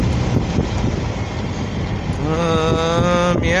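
Road and wind rumble from inside a moving car. About halfway in, a man's drawn-out voice sound starts over it and runs into speech.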